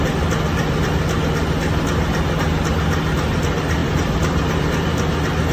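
Steady drone of engine-room machinery, with a constant low hum and a faint regular ticking high up.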